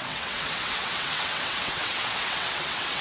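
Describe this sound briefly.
Waterfall.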